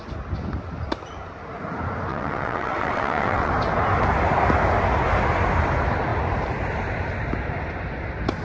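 A passing vehicle's rushing noise swells over a couple of seconds and fades away again. Sharp knocks of tennis balls hit by rackets come about a second in and near the end.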